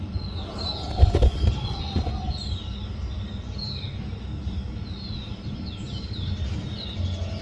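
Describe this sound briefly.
Small birds chirping busily, with rapid short high chirps throughout and occasional lower calls, over a low rumble.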